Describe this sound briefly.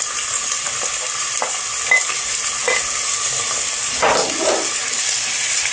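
Sliced onion frying in hot oil in a pot, a steady sizzle.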